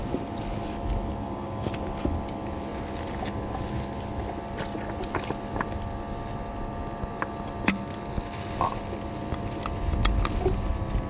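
A steady hum with several held tones, under scattered light clicks and crinkles of plastic bottles and a plastic bag being handled.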